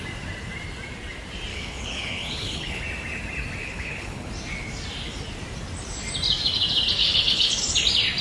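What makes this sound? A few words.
bird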